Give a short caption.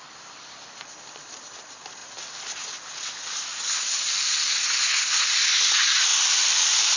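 Air hissing out through the open valve of a wheelbarrow tyre's inner tube as the tyre is deflated.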